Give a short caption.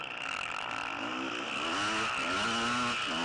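A motocross bike engine heard from on board, revving up and down as the rider accelerates and backs off around the track.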